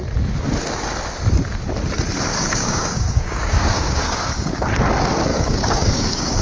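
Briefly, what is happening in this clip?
Wind buffeting a GoPro's microphone while skiing downhill.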